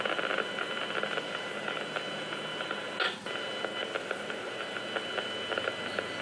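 Radio receiver audio: faint irregular crackling static over a steady high-pitched whine, with one sharp, loud click a little past the middle.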